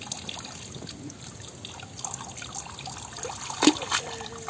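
Water trickling and dripping off a cast net as it is gathered and lifted from shallow muddy water, with a sharper splash about four seconds in.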